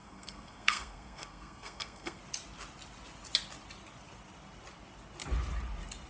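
Scattered small clicks and crackles as fresh vegetables are handled at the table: a shallot being peeled and green herb stems being snapped. A louder dull thump comes near the end.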